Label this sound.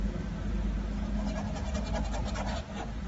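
rooster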